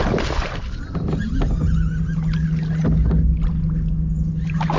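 Bass boat's electric trolling motor humming steadily at one low pitch, setting in about a second in, with a few sharp knocks on the boat.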